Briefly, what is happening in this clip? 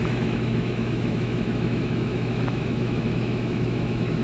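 Steady low electrical hum of reef aquarium pumps running, unchanging throughout.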